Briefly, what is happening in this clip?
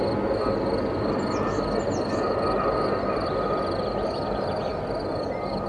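Passenger train running across a long viaduct.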